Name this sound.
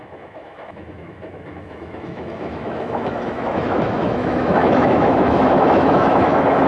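electric train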